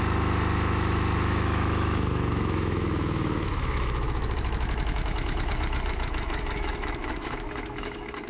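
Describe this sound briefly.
Single-cylinder air-cooled 10 hp diesel (Yanmar 186F clone) driving a generator, running steadily at speed.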